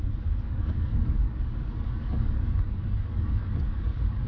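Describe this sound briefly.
Steady low rumble of a car driving at highway speed, heard inside the cabin: tyre and engine noise with a hiss of tyres on wet pavement.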